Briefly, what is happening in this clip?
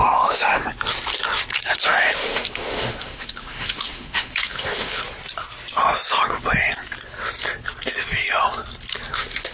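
Gum chewed close to the microphone, with many short wet clicks and smacks throughout, between spells of soft whispered talk.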